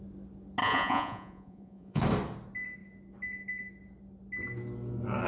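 Microwave oven: two clunks as the bowl goes in and the door is shut, then four short keypad beeps, and the oven starts running with a steady hum near the end.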